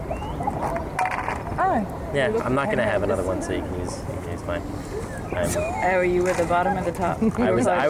london fields postmove
love of annas laughter